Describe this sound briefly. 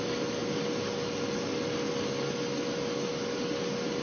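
Airbrush hissing as it sprays paint, the hiss cutting out briefly a few times as the trigger is let off, over the steady hum of a motor.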